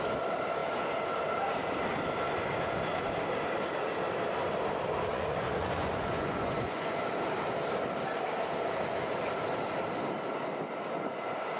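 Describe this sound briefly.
Intermodal freight train of wagons loaded with semi-trailers rolling past.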